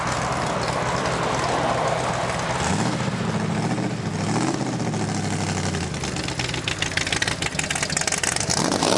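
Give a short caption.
Shelby AC Cobra's V8 running through its side exhaust pipes as the car idles and is driven off and back.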